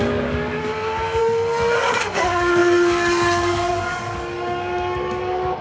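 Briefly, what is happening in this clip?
Engine of a three-seater Formula 1 car at high revs, its note climbing slowly as the car accelerates.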